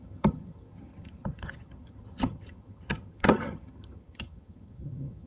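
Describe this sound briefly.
A few soft, scattered clicks and taps, about seven in all: a plastic fork knocking against a plastic food container as it spears chunks of cut pineapple.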